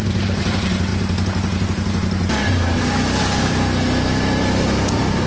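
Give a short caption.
Quad bike (ATV) engine running steadily as it is ridden over a rough, rocky track.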